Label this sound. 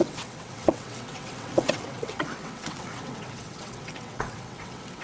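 knife chopping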